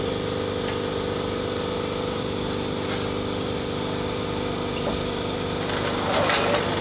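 An engine idling steadily at an even pitch, with a few sharp knocks near the end.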